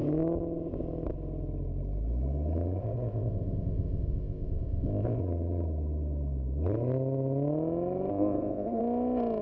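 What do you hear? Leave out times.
Exhaust of a Maserati GranTurismo's naturally aspirated 4.2-litre V8, fitted with the GranTurismo S active valve exhaust, heard at the tailpipe while driving.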